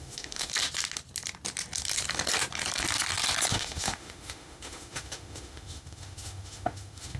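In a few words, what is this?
booster pack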